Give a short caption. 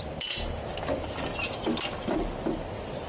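A steel lawnmower blade being worked by hand to sharpen it: a steady scraping broken by irregular metallic clinks and knocks.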